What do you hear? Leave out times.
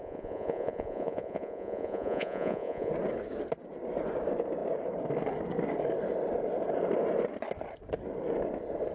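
Skateboard wheels rolling over concrete in a skatepark bowl: a steady loud rumble that rises and falls as the board carves.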